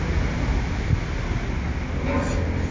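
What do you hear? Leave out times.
A steady low rumble.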